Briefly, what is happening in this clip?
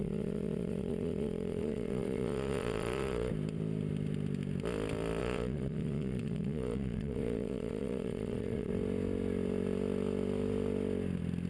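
Dirt bike engine running under way, heard from the rider's helmet, its note climbing and dropping again and again as the throttle is opened and eased off, with a few short bursts of noise.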